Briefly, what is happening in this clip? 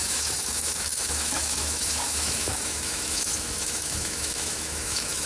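Ripe plantain slices frying in shallow oil in a nonstick pan, sizzling steadily, with scattered clinks and knocks of a slotted metal spatula lifting the pieces out.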